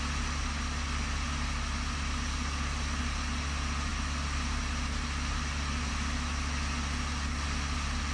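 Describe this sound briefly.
Steady engine drone of an aircraft in cruise, heard from inside the cabin, with a deep low rumble and a few steady higher tones that do not change.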